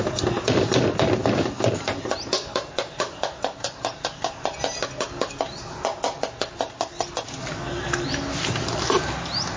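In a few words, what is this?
knife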